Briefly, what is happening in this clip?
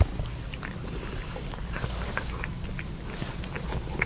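A cat chewing and biting at a soft white scrap.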